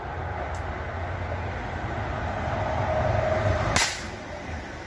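A single shot from a Röhm RG20 .22 Short revolver, a short sharp crack about four seconds in. Under it runs a steady low mechanical rumble that slowly grows louder.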